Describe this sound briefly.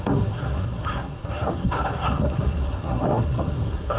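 Bricklaying work sounds: a string of short, irregular scrapes and taps of a steel trowel on mortar and clay brick.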